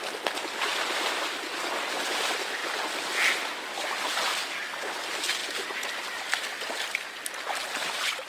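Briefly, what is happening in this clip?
Mallard ducks quacking in short, repeated calls over the slosh of water as someone wades through shallow flooded timber.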